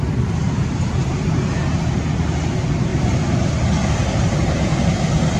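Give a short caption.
Steady outdoor background noise: a constant low rumble with a hiss over it and no distinct events.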